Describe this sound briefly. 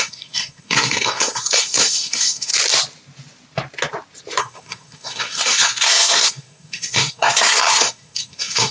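Hockey card hobby box and its wrapped card packs being torn open and handled: a run of crinkling, rustling and ripping noises.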